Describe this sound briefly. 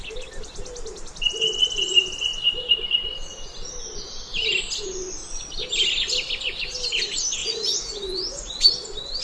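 A chorus of wild birds chirping and calling: many overlapping short chirps, rapid trills and whistles, with a lower, repeated wavering call underneath.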